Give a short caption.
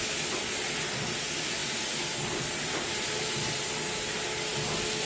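Kärcher SGV 8/5 steam vacuum cleaner running with a steady motor whine.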